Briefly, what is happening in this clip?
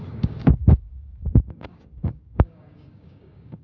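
Handling noise on a handheld phone's microphone.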